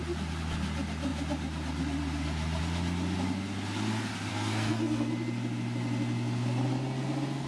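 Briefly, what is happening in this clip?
Rock crawler's engine pulling under load up a steep rock ledge.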